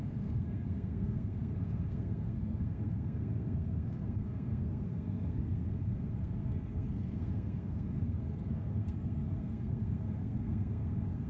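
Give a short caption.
Steady jet airliner cabin noise: a low rumble of the engines and airflow with faint steady whining tones above it.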